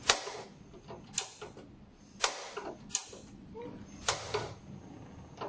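Gas hob knob being turned and its igniter clicking in a series of sharp snaps, the loudest about a second apart, until the burner lights.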